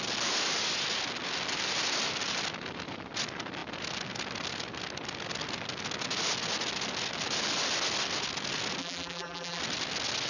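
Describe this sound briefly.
Heavy wind rushing over the microphone of a moving vehicle, with engine and road noise under it, swelling and easing a little now and then.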